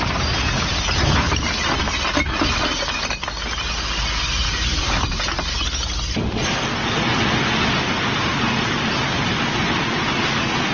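Glass bottles crashing and shattering in a continuous loud clatter, with a low rumble underneath. About six and a half seconds in it changes to a denser, more even crash of breaking glass.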